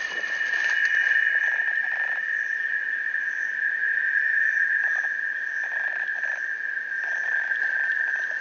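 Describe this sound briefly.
Forest night ambience: a steady, high-pitched insect drone that sinks slightly in pitch, with faint repeated chirps above it and a few soft rustles.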